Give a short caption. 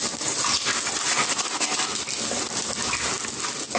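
Rice sizzling and crackling as it toasts in oil in a pan, with a few clicks.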